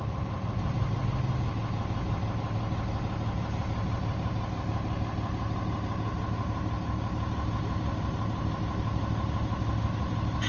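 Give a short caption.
Heavy diesel engine running at a steady speed.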